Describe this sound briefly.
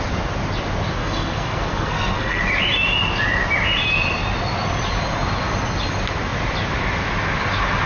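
Open-field ambience.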